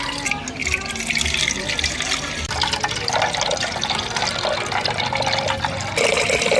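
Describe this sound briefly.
Milk poured in a thin stream into a metal pot already holding milk.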